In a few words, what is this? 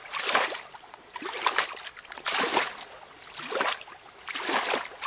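lake waves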